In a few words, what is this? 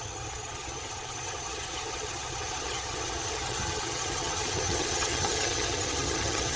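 wasps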